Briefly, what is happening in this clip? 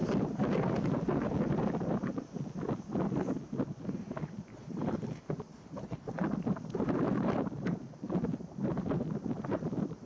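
Wind buffeting the camera's microphone.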